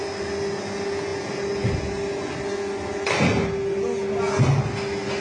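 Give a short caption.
Double-side auto-feeding box cutting machine running, a steady whir with a constant tone.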